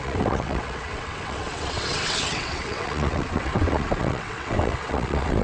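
Wind buffeting the microphone in uneven gusts over the low rumble of a moving vehicle on the road.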